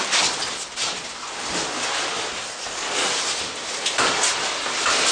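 Rustling and scraping as a large cardboard box is shifted and handled, with two sharp knocks about three and a half and four and a half seconds in.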